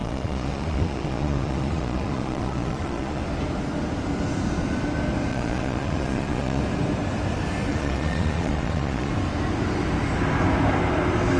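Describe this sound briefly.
Airbus A350-900's Rolls-Royce Trent XWB turbofans running at high power on the takeoff roll: a steady jet rumble and roar, with a whine that climbs slowly in pitch as the engines spool up.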